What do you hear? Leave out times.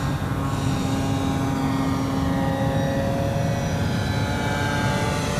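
Electric motor and propeller of an RC Super Decathlon model plane in flight.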